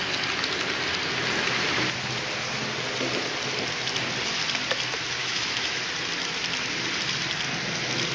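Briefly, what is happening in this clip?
H0-scale model train of VTG tank wagons rolling along the track: a steady rushing hiss of small metal wheels on the rails.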